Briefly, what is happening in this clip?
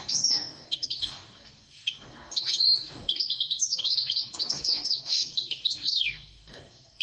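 European goldfinch (chardonneret) singing.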